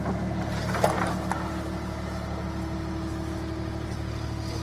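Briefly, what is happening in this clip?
Hog noises and sharp knocks from pigs in a wooden livestock trailer.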